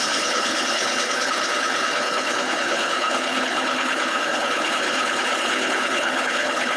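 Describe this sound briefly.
A turning tool cutting a spinning oak blank on a wood lathe: a steady rasping cut.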